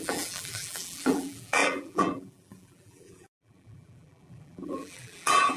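Spatula scraping and stirring green beans in a nonstick kadai as they stir-fry, over a light sizzle. A few quick strokes come in the first two seconds, then a quiet stretch, then a sharp stroke again near the end.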